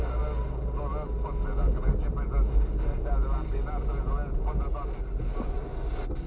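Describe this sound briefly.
A car driving, heard from inside the cabin: a steady low engine and tyre rumble throughout, with indistinct talk carried over it.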